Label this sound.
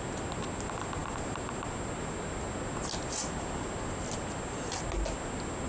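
monitor lizard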